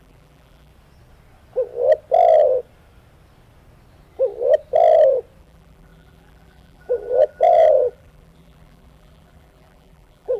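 Spotted dove cooing: four calls spaced about three seconds apart, each two quick short notes followed by a longer drawn-out coo.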